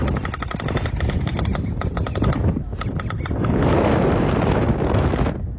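Electric gel ball blaster firing full-auto out of a moving car's window: rapid, fast-repeating shots in long bursts with a short break in the middle, stopping shortly before the end. Loud wind rush runs underneath.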